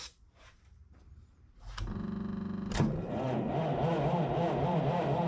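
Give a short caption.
A Hercules ZXB four-cylinder flathead engine being cranked by its electric starter.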